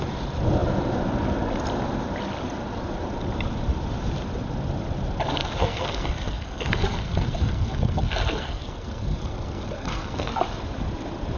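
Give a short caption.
Water lapping against a fishing kayak's hull.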